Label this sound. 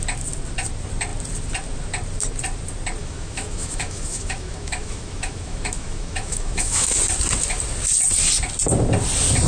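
ticking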